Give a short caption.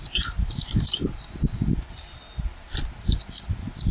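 Typing on a computer keyboard: an irregular run of key clicks, one sentence being typed out.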